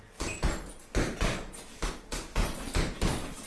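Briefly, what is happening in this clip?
Punches and kicks landing on a hanging CIMAC heavy punch bag.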